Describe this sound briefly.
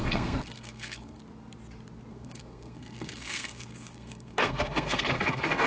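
Thin plastic takeaway bag crinkling and rustling as it is handled, with a few faint ticks in a quieter middle stretch.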